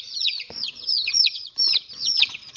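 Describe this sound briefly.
Domestic chicken chicks peeping without pause.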